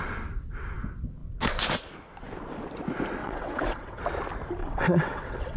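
A single sharp shotgun report about one and a half seconds in, ringing out briefly, over water lapping and sloshing around the hunter.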